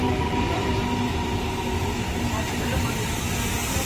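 Eastern Railway electric multiple-unit local train running along a station platform: a steady rumble of wheels and motors with a few faint steady tones over it.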